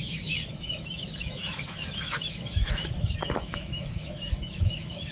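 Small birds chirping faintly and continually, with a few soft low thumps and clicks of handling noise in the middle.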